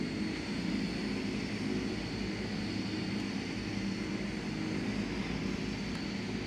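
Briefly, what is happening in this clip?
De Havilland Canada Dash 8 turboprop engines running with the propellers turning: a steady drone with a thin high whine over it.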